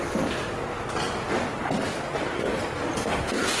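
A few soft footsteps and scuffs on a concrete shop floor, spaced irregularly, with faint handling knocks.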